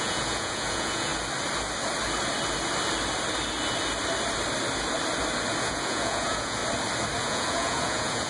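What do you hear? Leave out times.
Heavy rain pouring down steadily, a dense even hiss of rainfall with no break.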